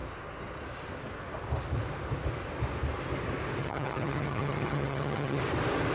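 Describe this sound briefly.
A DD51 diesel-hydraulic locomotive hauling a single hopper wagon passes by: twin diesel engines running and wheels clicking over rail joints.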